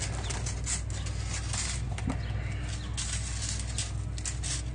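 Electrical tape being pulled off the roll and wrapped around a rope knot on a steel fish tape: a series of short, crackly peels every second or so, over a steady low hum.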